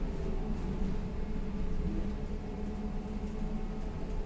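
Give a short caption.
Cabin noise inside a SVARZ-MAZ-6275 trolleybus: the steady hum of the electric drive over road noise, with a few light clicks and rattles.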